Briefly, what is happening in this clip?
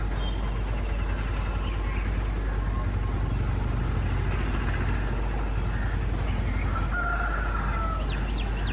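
Outdoor ambience: scattered bird calls, some like fowl or a rooster, over a steady low rumble.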